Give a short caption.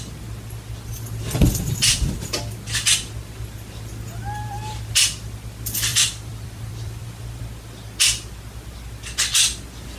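Gen 4 Glock 19 dry-fired with a LaserLyte laser training cartridge in the chamber.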